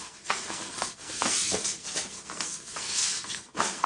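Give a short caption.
Heavy, card-like paper rustling and scraping as hands fold and press creases into it, in irregular swells.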